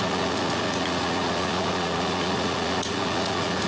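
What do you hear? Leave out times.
Metal lathe running steadily with the cutter not cutting: an even motor and spindle hum.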